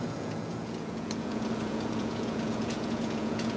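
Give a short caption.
HO scale model freight train running past: a steady electric hum with scattered clicks of wheels over the rail joints.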